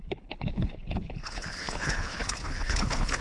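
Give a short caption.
Mountain bike descending a dirt forest trail, heard from a helmet-mounted camera: a low rumble of tyres on dirt and rock with irregular clicks and knocks from the bike and the rattling full-face helmet.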